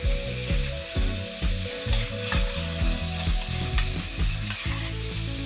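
A metal spatula scrapes and knocks against a stainless steel pot in irregular strokes as rehydrated black mushrooms are stir-fried in a dark sauce. The pan sizzles underneath.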